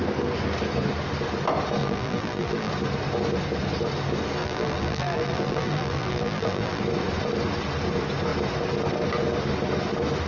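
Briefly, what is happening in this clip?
A steady mechanical hum, with a few light clicks.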